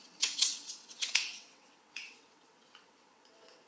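Paper wrapping being peeled off a new AirPods Pro 2 charging case: a quick run of sharp crinkles over the first second and a half, then one more about two seconds in.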